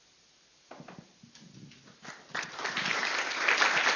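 Audience applause. After a near-silent first second, scattered claps start and build into steady clapping from about two seconds in.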